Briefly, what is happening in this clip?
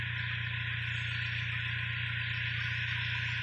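Toyota Innova's 2KD turbodiesel idling steadily: a low, even engine hum under a constant hiss. The engine carries an upgraded turbo and injectors, an intercooler and a remapped ECU.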